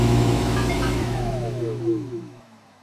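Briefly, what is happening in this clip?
A motor-driven machine running steadily with a strong hum.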